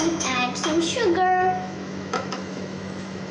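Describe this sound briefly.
A metal spoon clinking against a plate and a plastic blender jar as chopped mango is spooned into the jar.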